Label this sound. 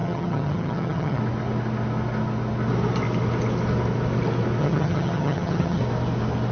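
pouring liquid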